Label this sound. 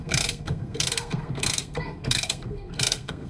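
ratchet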